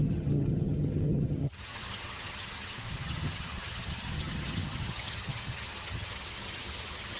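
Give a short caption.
Rain falling steadily.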